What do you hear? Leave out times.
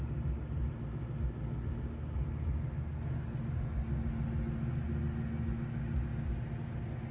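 Supercharged 4.6-litre V8 of a 2003–04 Ford Mustang SVT Cobra idling steadily with the car standing still.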